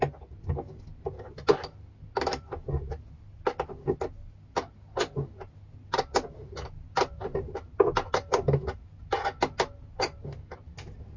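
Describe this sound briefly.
Handling sounds of wood and metal: scraping and knocking as a shop-made wooden sanding table is set onto a drill press, and scattered sharp clicks as the table is adjusted and a sanding drum is fitted into the chuck.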